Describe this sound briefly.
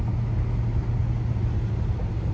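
Car engine running and road noise while driving.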